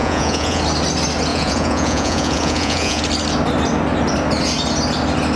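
Electric fan motor humming steadily with a rush of moving air, with caged lovebirds chattering high above it.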